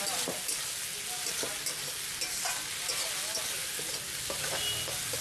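Onions, tomato and ginger-garlic paste sizzling in hot oil in a metal kadai, with a spatula scraping and knocking against the pan at irregular strokes as it is stirred.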